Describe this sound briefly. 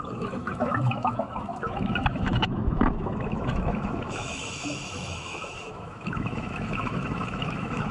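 Scuba breathing through a regulator, heard underwater.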